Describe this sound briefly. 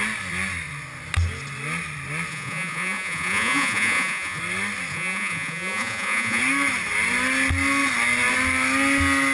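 Arctic Cat ProClimb snowmobile engine under heavy throttle in deep snow.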